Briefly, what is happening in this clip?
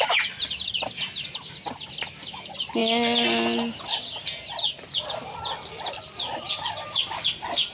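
Young poultry peeping continuously, a quick run of short, falling, high peeps, with hens clucking among them.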